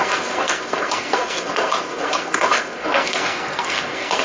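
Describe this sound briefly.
Beer bread batter being stirred in a large glass mixing bowl.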